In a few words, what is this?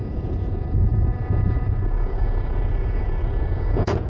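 naval gun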